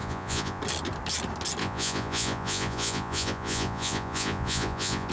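Ratcheting driver with a T25 Torx bit tightening the carpet trim screw, its pawl clicking in a quick even run of about four or five clicks a second.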